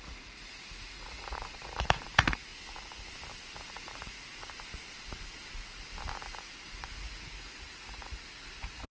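Aare river rapids at high flow, about 230 cubic metres per second: a steady rushing of whitewater. Two brief louder bumps come a little over one and a half seconds in.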